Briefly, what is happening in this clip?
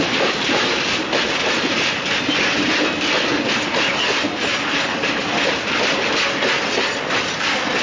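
Loaded open coal wagons of a freight train rolling past: a steady clatter of many wheels over the rail joints, with the rumble and rattle of the wagons.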